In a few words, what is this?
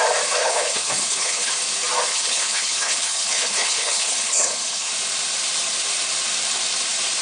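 frying butter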